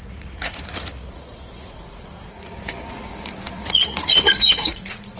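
A plastic packet of Haldiram's salted potato chips crinkling and rustling as it is picked up and handled, densest about four to five seconds in, over a low background hum.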